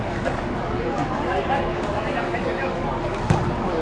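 Distant calls and chatter of players, with one sharp thud of a football being kicked about three and a half seconds in.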